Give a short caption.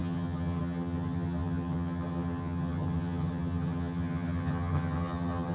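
Steady low outdoor rumble, such as distant traffic or wind on the microphone.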